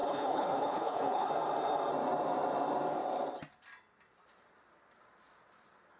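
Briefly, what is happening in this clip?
Gas forge burner running with a steady roar while an old steel file heats inside.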